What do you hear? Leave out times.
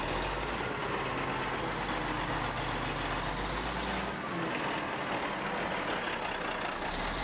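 Wheel loader's diesel engine running under load as it works, its pitch rising and falling.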